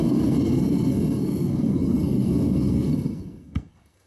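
Gas burner of a Devil Forge melting furnace running loud and steady, then dying away about three and a half seconds in as it is shut off with the copper melted, followed by a single short click.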